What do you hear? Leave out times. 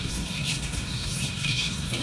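Outdoor ambience with many short, high, rising chirps repeating irregularly over a steady hiss and a low hum.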